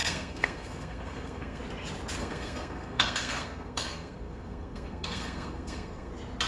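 A spoon scraping and clinking against a pan while stirring a simmering curry, in irregular strokes a second or so apart.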